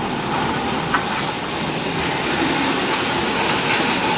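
Heavy goods vehicle's diesel engine and road noise heard inside the cab, a steady rumble as the lorry moves slowly forward.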